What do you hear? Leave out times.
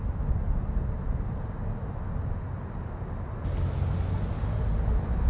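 Road noise of a car driving on rough city streets.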